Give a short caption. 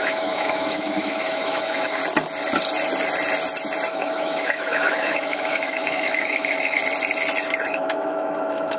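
Bathroom sink tap running steadily into the basin, with a steady hum-like tone under the hiss of the water.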